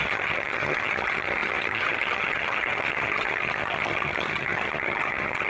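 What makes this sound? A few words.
applause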